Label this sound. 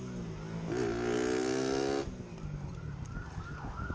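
siren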